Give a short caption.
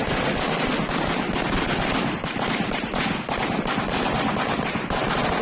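A sawa, a long Filipino firecracker belt, going off in a rapid, unbroken stream of small bangs that starts suddenly.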